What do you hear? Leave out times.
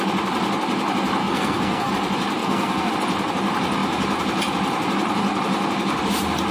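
Lift-type concrete mixer machine running steadily with a continuous mechanical drone, and a few faint clicks and scrapes over it.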